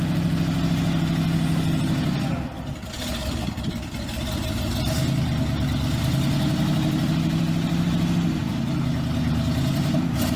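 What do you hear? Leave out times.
Chevrolet Kodiak C70 dump truck's 6.0-litre V8 gasoline engine running, its engine speed changing several times.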